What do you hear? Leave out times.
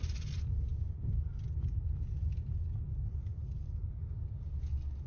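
Steady low rumble of a car being driven, heard from inside the cabin: engine and road noise.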